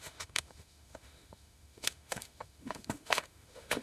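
Clear tape and a paper packet handled by hand: scattered short crinkles and clicks, coming thicker near the end.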